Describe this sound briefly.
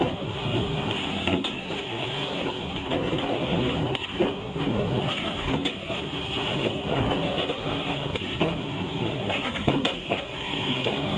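Loud, continuous mechanical clatter and rattling, peppered with frequent small knocks.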